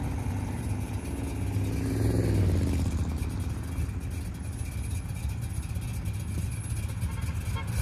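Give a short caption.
A car engine revving up and down several times, its pitch climbing and falling in long sweeps.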